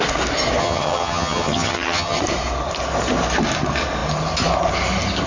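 Kitchen knife slicing a grilled steak on a wooden cutting board: a few soft knocks of the blade on the board, about two and four and a half seconds in, over a low steady hum.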